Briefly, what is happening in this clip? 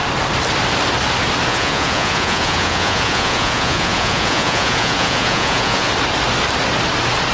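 Steady rain falling on a swimming pool and its wet concrete deck: an even hiss, with a few sharp ticks of single drops.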